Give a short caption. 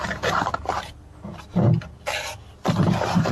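A hand rummaging inside a small cardboard box, with cardboard and paper rustling and scraping.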